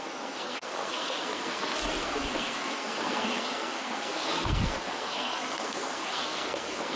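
Shallow creek water running steadily over rocks, with a couple of brief low bumps, about one and a half seconds in and again about four and a half seconds in.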